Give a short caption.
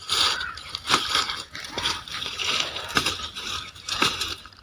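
Woody cotton stalks being chopped with a short-handled hand tool.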